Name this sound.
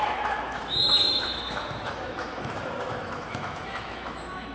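whistle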